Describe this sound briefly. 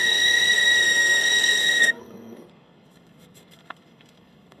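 Metal lathe cutting a part, the tool giving a steady high-pitched squeal with overtones, typical of tool chatter.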